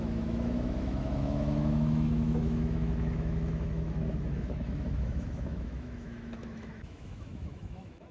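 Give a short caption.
Low car and street rumble with scattered voices as a car pulls away at low speed.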